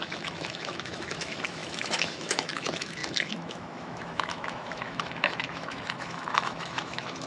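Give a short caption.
A raccoon chewing, with irregular crunching and crackling clicks, over a faint steady low hum.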